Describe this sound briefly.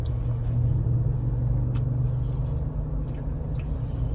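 Steady low hum inside a stationary car's cabin, with a few small, sharp mouth clicks and smacks as a child licks and eats a popsicle.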